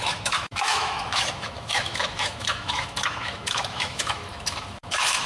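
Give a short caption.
Giant panda chewing a peeled bamboo stalk: a rapid, irregular run of crisp crunches as its teeth break the fibrous pith.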